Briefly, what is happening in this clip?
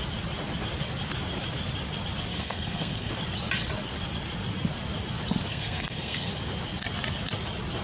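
Knife slitting open and scraping along an eel on a wooden cutting board: sharp clicks and scrapes, coming in scattered clusters with pauses between.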